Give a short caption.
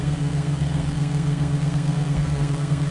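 Hexacopter's six electric motors and propellers running steadily in flight.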